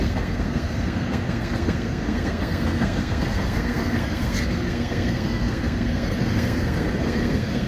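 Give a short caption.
Freight train's covered hopper cars rolling past: a steady rumble of steel wheels on rail, with clickety-clack over the rail joints.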